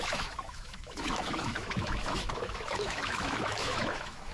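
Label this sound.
wind and waves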